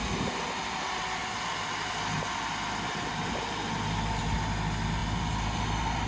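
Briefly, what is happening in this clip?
Caterpillar IT14G wheel loader's diesel engine running as the machine drives and turns, growing louder and softer several times.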